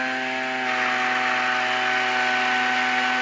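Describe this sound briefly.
Small engine of a two-person motorized tea harvester running steadily.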